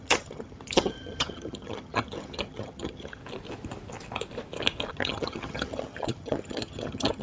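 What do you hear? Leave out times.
Close-miked biting and chewing of yangnyeom chicken, Korean fried chicken in a sticky sweet-and-spicy sauce: crunchy bites and wet chewing made of many small sharp clicks.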